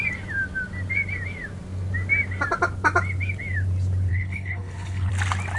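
Short whistled duck calls that rise and fall, in quick runs of two to four notes, the whistle of drake pintails. About three seconds in there is a short run of sharp clicky notes, and near the end a rougher burst, all over a steady low hum.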